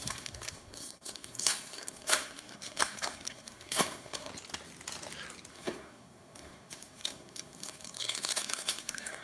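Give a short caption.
Foil wrappers of Diamond Kings baseball card packs being torn open and crinkled by hand.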